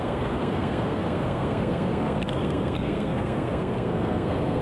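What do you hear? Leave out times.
Mori Seiki horizontal CNC machining center milling a pocket in aluminum under flood coolant: a steady, even rushing noise from the coolant spray and cutting, with no distinct tones.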